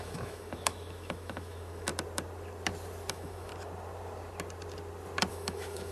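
Scattered small metallic clicks and taps of a screwdriver working the screws that hold a chainsaw's new bar-oil pump to the crankcase, over a steady low hum and faint buzz.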